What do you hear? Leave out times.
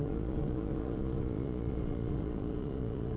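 Honda Nighthawk 750's air-cooled inline-four through an aftermarket 4-into-1 exhaust, heard from the rider's seat.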